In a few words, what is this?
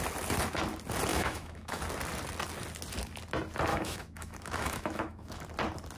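packaging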